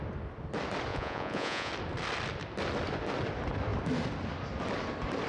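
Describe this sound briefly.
Aerial firework shells bursting one after another in a dense, overlapping run of bangs.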